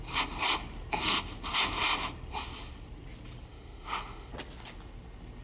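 A man breathing hard in short, quiet gasps, a quick run of them over the first two and a half seconds, then a few more spaced out.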